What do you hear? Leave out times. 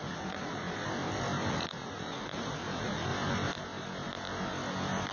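1600 kVA 11 kV distribution transformer humming steadily.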